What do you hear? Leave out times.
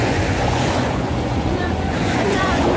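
Sea water washing at a beach, with wind buffeting the microphone and faint voices in the background.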